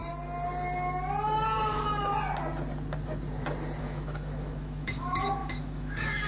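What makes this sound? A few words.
cat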